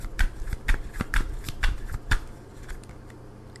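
A tarot deck being shuffled by hand: a quick run of sharp card slaps, about four or five a second, that stops a little over halfway through.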